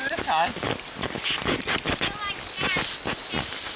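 Boxer puppy chewing and tearing at a plush toy: a quick run of gnawing snaps and rustles, with a few short high-pitched squeaks near the start and again around the middle.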